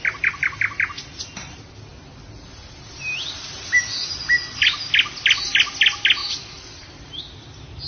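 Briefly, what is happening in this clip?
Small birds chirping and trilling: short whistled notes and quick trills of rapidly repeated notes come again and again.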